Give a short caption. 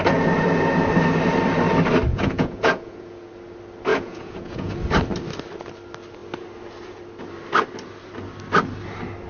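Epson WP-4545 inkjet printer running a copy job at maximum density.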